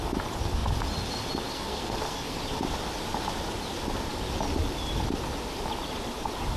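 Footsteps on a path, an uneven tread of soft knocks about one or two a second, with faint bird chirps.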